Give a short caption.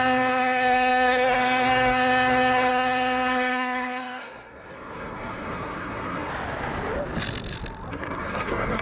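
Electric outrunner motor spinning a 6x4 pusher prop on an AXN Floater-Jet RC plane at full throttle: a loud, steady high whine at one pitch.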